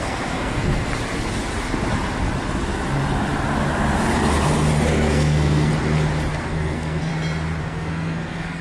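Road traffic on a wet street: tyres hiss on the wet asphalt, swelling as a vehicle passes about halfway through. A steady engine hum comes in about a third of the way in and holds to the end.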